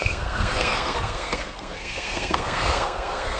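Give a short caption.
MJX HyperGo brushless RC rally car's electric motor whining, its pitch rising and falling again and again as it accelerates, drifts and passes at speed, over a steady hiss of its tyres on loose dirt and gravel.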